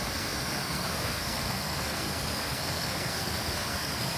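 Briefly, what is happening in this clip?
Rushing water.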